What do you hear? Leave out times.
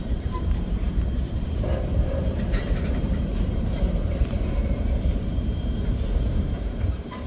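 Tank cars of a freight train rolling past close by: a steady rumble of steel wheels on rail, with clicks as the wheels cross rail joints and a few faint, brief wheel squeals.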